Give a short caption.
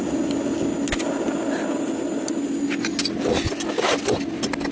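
TIG welding arc running with a steady buzzing hum, joined now and then by a faint crackle.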